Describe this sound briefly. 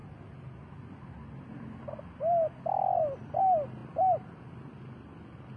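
Spotted dove cooing.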